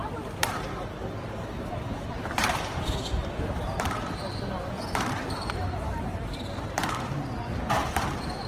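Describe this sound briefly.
A squash rally.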